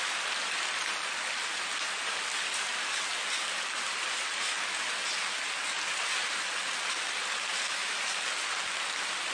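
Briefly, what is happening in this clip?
Steady rain falling, with single drops now and then ticking sharply above the even hiss.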